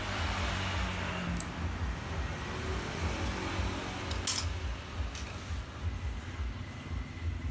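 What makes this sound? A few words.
motor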